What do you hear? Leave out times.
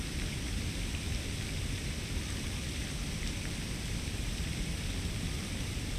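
Steady outdoor ambience: an even hiss over a low rumble, with faint steady high-pitched tones running through it.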